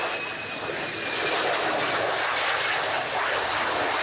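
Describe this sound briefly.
F-4EJ Kai Phantom II's twin J79 turbojets running on landing approach. A steady high whine slowly falls in pitch.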